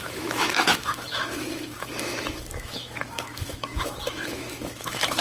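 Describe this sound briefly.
Doberman Pinscher puppy making soft, short vocal noises as it mouths a person's hand.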